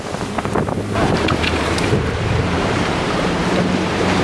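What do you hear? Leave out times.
A small tour boat's motor hums steadily while water splashes against the hull and wind buffets the microphone.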